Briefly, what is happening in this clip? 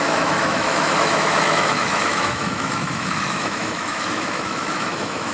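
New Holland Ford 8360 tractor's diesel engine running steadily while working an arm-mounted flail hedge trimmer.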